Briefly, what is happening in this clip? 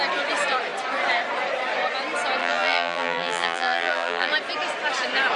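Many people talking at once in a large hall: a steady hubbub of overlapping voices, with no clear single speaker.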